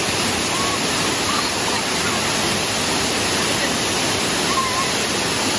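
Waterfall cascading over rocks into a shallow pool: a loud, steady rush of water.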